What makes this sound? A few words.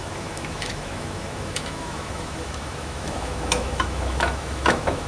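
spark plug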